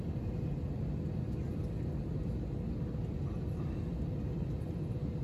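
Steady in-flight cabin noise of an Airbus A321 on descent: a loud, even rumble of engines and rushing air, with a faint steady hum above it.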